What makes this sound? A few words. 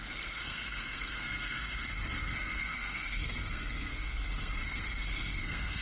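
zipline trolley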